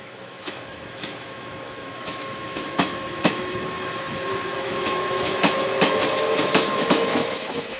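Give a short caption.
JR 381 series limited express electric train pulling out and gathering speed past the listener: wheels clack over rail joints, and a motor hum rises slowly in pitch.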